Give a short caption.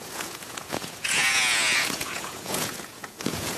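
A topwater frog lure being twitched across still swamp water, making faint sharp little pops and clicks.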